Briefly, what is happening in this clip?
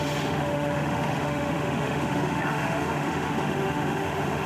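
Tracked excavator's diesel engine running steadily with an even, level hum.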